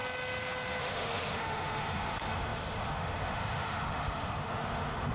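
Electric RC plane's brushless outrunner motor (EMax CF2805 2800kv) spinning a GWS 5043 propeller: a steady high whine in flight, its pitch dipping slightly about one and a half seconds in, fading as the plane flies away. A single sharp click about halfway through.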